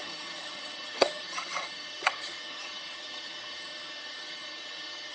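Steady electrical hum with a few sharp clicks, the loudest about a second in and another about a second later.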